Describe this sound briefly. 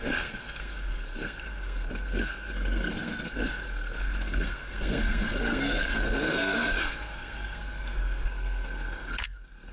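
Enduro dirt bike engine revving up and down as it is ridden over a rough dirt trail, with clatter from the bike over the bumps.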